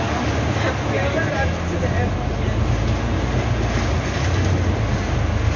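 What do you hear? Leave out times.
A bus engine runs with a low steady hum under heavy rain beating on the windows, heard from inside the bus.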